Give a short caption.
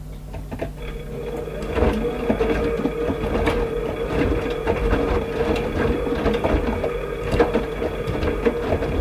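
AEG 8000 Series Lavamat front-loading washing machine tumbling a small load.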